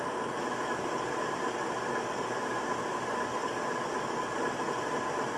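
1999 Casablanca Veranda 50-inch ceiling fan running steadily on bearings that are in poor shape: an even whir with a faint high hum running through it.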